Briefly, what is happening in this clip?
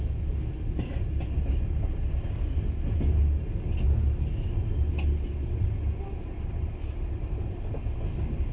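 Passenger train running at speed, a steady low rumble of wheels on rail heard from inside the carriage.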